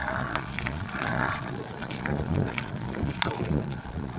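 Bicycle tyres rolling over a gravel driveway, a steady rumbling crunch with wind buffeting the microphone and small rattles from the moving bike. A single sharp click a little over four seconds in.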